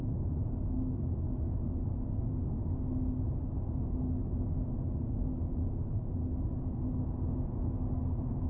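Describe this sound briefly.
Steady in-cabin running noise of a Mazda ND Roadster cruising at expressway speed: engine drone with a steady low hum, mixed with tyre and road noise.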